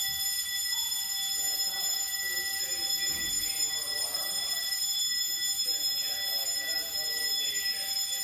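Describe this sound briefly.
Building fire alarm sounding a continuous, steady high-pitched tone, with faint voices murmuring beneath it.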